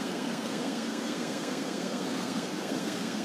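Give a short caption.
Sea surf breaking in rows just offshore and washing up a sandy beach: a steady, unbroken rush of water.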